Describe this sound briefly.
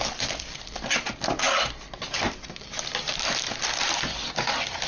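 Plastic shrink-wrap and foil trading-card packs crinkling and tearing as a hobby box is unwrapped and its packs are opened.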